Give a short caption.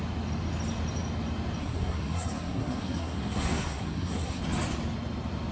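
Cabin noise inside a 2013 Karsan Avancity S Plus articulated city bus under way: a loud, steady low drone from the engine and running gear.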